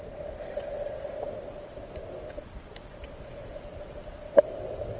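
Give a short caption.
Muffled underwater sound picked up by a camera held just below the surface while snorkeling.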